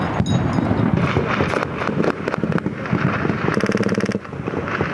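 Gunfire in a firefight: a dense run of cracks and pops over steady noise, with a short buzzing tone about four seconds in.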